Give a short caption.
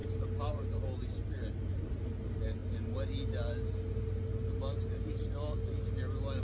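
Cabin noise inside a moving minibus.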